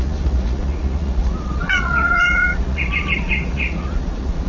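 Kitten mewing once, a high call lasting under a second, about two seconds in. A quick run of about five short, high chirps follows a second later.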